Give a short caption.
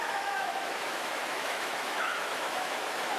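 Water rushing steadily down an artificial whitewater rapids channel, a continuous roar of turbulent flow.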